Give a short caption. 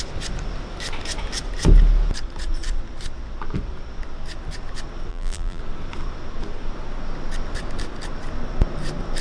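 Small knife slicing shallots in the hand.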